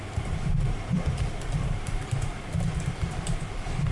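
Computer keyboard typing: a run of irregular keystrokes.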